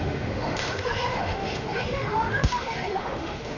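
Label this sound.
fireworks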